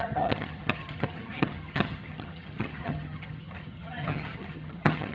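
Basketball game on an outdoor concrete court: about six sharp thuds from the ball bouncing and players running, the loudest near the end, over scattered voices and a steady low hum.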